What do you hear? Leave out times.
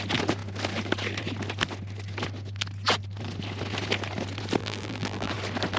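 Duct tape being pulled off the roll and wrapped around the joint between flexible aluminium foil ducting and a 150 mm inline fan spigot, with the foil duct crinkling under the hands.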